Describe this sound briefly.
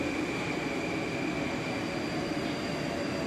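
Moscow metro Moskva-2020 (81-775/776/777) train pulling into the station, a steady running rumble with a motor whine that slowly slides in pitch.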